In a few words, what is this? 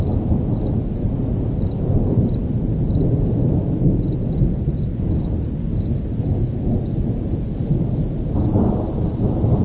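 insects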